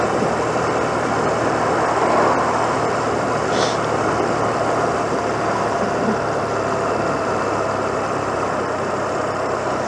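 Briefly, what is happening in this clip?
1996 Honda CMX250C Rebel's 234 cc parallel-twin engine running steadily while riding along at a moderate speed, heard from the rider's seat over a constant rush of noise.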